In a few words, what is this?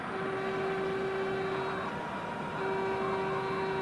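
stadium crowd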